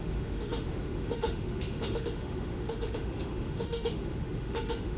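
Steady low workshop hum with short, lightly ringing metallic clicks, mostly in pairs, about once a second.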